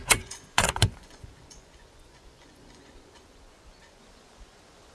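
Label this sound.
rifle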